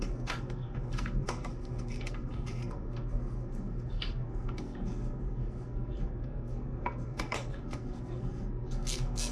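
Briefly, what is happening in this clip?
Light clicks and taps of a hex key and mounting hardware as a RockShox rear shock is unbolted from a mountain bike frame.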